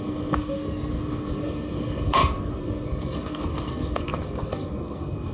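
Background ambience with birds chirping now and then, a steady low hum that stops near the end, and a single sharp click a little over two seconds in.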